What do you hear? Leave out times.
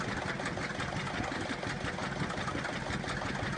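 Witte single-cylinder diesel stationary engine running steadily with a rapid, even knocking beat.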